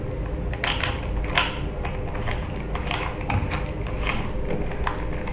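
A 3x3 Rubik's cube being twisted by hand: irregular plastic clicks and clacks from its layers turning, about two a second.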